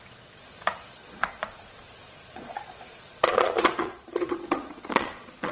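Plastic food processor bowl and lid being handled and fitted together: a couple of light taps, then a cluster of clicks and clatter as the lid goes on. A hiss comes in near the end.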